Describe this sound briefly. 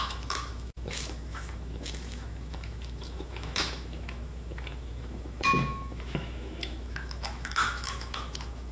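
Snow crab legs being eaten close to the microphone: chewing and biting, with irregular sharp cracks and clicks as the shells are broken open with the teeth.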